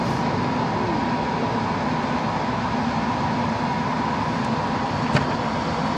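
Steady rushing ventilation noise inside an inflated air-supported sports dome, with a faint steady hum. Two sharp knocks near the end, the second louder.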